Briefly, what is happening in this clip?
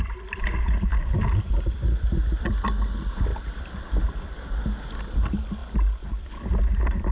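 Water splashing and sloshing close against the camera as a spearfisher wades out through shallow surf, with small waves breaking, in irregular splashes over a steady low rumble.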